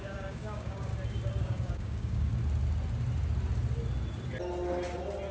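A steady low rumble of street traffic, loudest in the middle, with voices over it and a held pitched tone near the end.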